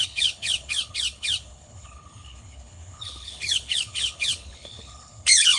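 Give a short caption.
Indian ringneck parakeet calling: sharp, falling squawks one or two at a time.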